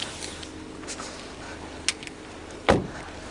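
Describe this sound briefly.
Car doors shutting.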